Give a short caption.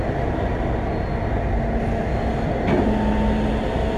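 Steady diesel engine rumble, typical of a fire engine running its pump to feed charged hoses, with a couple of brief knocks.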